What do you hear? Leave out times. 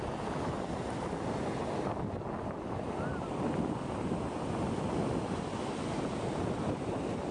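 Ocean surf breaking and washing up a sandy beach, a continuous rushing noise, with wind buffeting the microphone.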